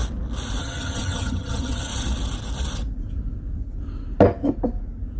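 Aerosol PCB cleaner sprayed in a few short bursts of steady hiss, applied to loosen a stuck phone battery's adhesive. A little after four seconds in, a sharp knock is followed by two lighter taps.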